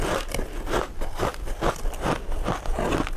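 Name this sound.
ice chewing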